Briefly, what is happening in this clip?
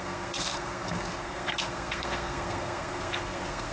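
Wooden skewers clicking and tapping against a takoyaki pan as cooked takoyaki are picked out and lifted into a bowl.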